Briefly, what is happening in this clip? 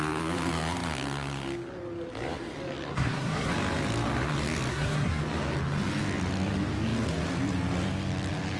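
Several motocross bikes' engines revving on a dirt track, their notes rising and falling as the riders open and close the throttle and change gear.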